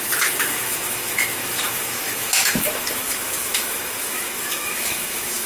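Yorkshire terrier puppy eating from a plastic bowl of dry kibble: a few scattered light clicks and taps, the sharpest one about two and a half seconds in, followed by a soft thump.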